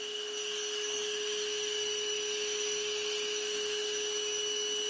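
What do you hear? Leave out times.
Milwaukee 2522-20 M12 Fuel 3-inch cordless cutoff saw running at a steady high whine, with the grinding of its wheel cutting into ceramic tile in two long passes, while the compact vacuum draws dust through the hose on its shroud.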